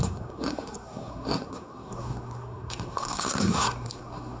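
Mouth crunching and chewing a bite of raw salad leaves, with a loud burst of crunching about three seconds in.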